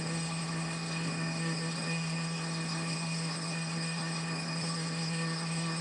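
Small motor on a DCC decoder tester, driven by a decoder at a low speed step and spinning slowly forward, giving a steady low hum with faint steady high-pitched tones over it.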